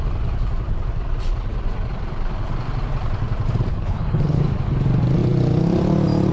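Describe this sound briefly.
Street traffic noise with a steady low rumble.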